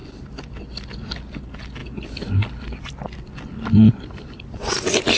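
Close-miked eating sounds from a baked mussel: soft mouth clicks and smacks, then, as the shell reaches the mouth near the end, a loud slurp of the mussel being sucked off its half shell.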